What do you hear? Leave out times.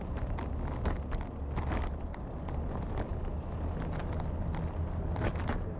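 Rumble and wind buffeting picked up by a camera mounted on a moving bicycle, with frequent sharp knocks and rattles as the bike goes over bumps.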